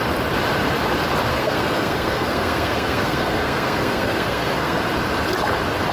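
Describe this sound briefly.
Shallow river water rushing steadily over rapids and rocks, an even unbroken rush.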